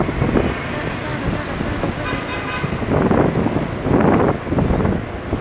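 Wind rushing over the microphone and road traffic noise from riding on a moving two-wheeler, with a vehicle horn giving a short, pulsing honk about two seconds in.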